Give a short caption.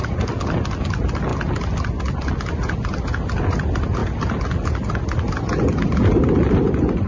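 Hooves of two harness horses clattering on tarmac at speed, a rapid, continuous beat as they pull sulkies, over the steady road and running noise of the car keeping pace alongside.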